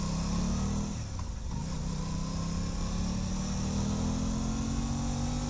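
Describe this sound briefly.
Aprilia Tuono 660's parallel-twin engine accelerating hard through the gears.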